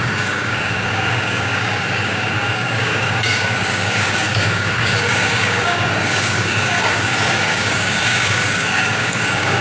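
Sliced lotus root sizzling in a black wok over a gas burner as it is stir-fried with a metal ladle, with a few sharp clinks of the ladle against the wok around the middle.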